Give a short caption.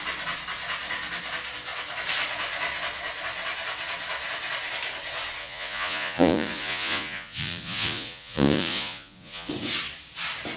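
Small mixed-breed dog panting rapidly and steadily, which the groomer puts down to nerves.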